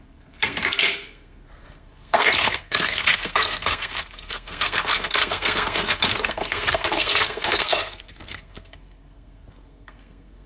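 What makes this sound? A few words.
utensil clatter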